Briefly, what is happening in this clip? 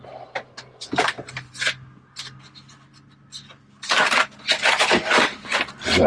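Handling noise from taking down an overhead cabin panel and a sheet of foil-bubble insulation.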